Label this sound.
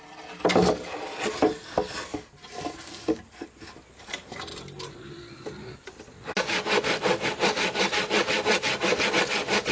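hand saw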